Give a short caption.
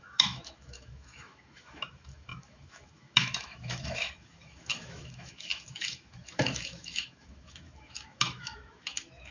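A metal spoon stirring a thick paste of mashed black soap, turmeric and honey in a plate, scraping and clinking against the plate in irregular strokes.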